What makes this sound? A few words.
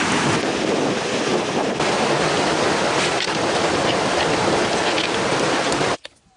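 river water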